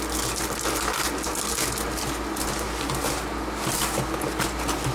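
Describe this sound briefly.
Plastic stretch wrap crinkling and packing tape and cardboard tearing as a wrapped cardboard parcel is slit and pulled open by hand. Irregular rustling with scattered sharp snaps.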